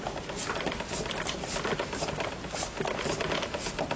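Hands pressing and working a wood-mounted rubber stamp down onto paper and a paper towel: faint rustling with scattered light clicks and scrapes, several a second.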